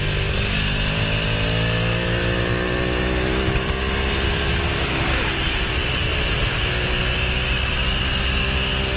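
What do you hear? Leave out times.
Ducati Streetfighter 1098's L-twin engine under way, its pitch climbing and dropping again and again as the bike accelerates and slows through a run of bends. A steady rush of wind runs under the engine.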